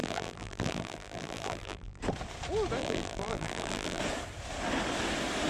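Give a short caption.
Snowboard sliding and carving over groomed snow, a continuous scraping rush mixed with wind buffeting the camera microphone, surging and dipping, with a few brief drops.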